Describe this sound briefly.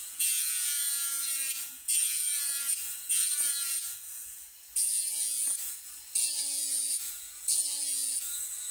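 Small high-speed rotary engraving tool cutting a titanium knife handle with a rounded burr, in a dozen or so short passes. Each pass is a motor whine that dips in pitch and comes back up, over a gritty cutting hiss.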